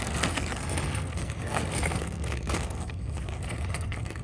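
Clear plastic hardware-kit bag crinkling as gloved hands rummage through the small brake springs and pins inside it. The rustling is busier at first and quieter in the last couple of seconds.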